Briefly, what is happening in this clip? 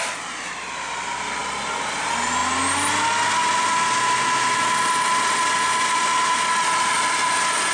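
Massey Ferguson 9895 combine harvester at work threshing wheat: a loud, steady mechanical whine from the machine's drives over the engine.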